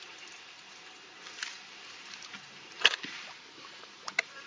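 Handling noises as slimy fish are pulled from a split coconut: a few sharp clicks and knocks, the loudest about two and a half seconds in and a quick pair near the end.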